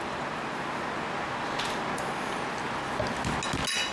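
A metal spoon and a bowl set down on a ceramic plate and tabletop: a quick run of clinks and knocks near the end, over a steady room hiss.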